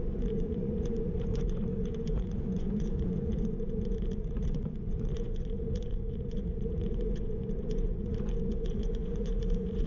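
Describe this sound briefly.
Steady wind and road rumble on a bike-mounted camera's microphone as a bicycle rides over asphalt at about 37 km/h, with a constant fast clatter of small rattles and ticks from the mount over the rough surface.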